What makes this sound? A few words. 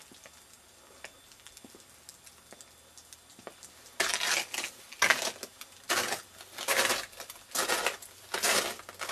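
footsteps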